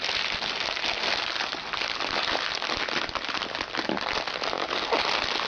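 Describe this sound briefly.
Plastic packaging being crinkled, rubbed and squeezed by hands.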